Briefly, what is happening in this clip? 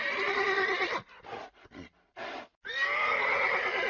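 Horses neighing: two long whinnies.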